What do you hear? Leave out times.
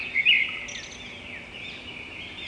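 A songbird singing.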